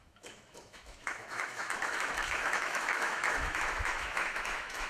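Audience applauding: scattered clapping starts about half a second in and swells into a full, steady round.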